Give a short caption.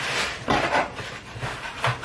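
Scissors slicing along packing tape on a cardboard shipping box, a run of faint crackling clicks.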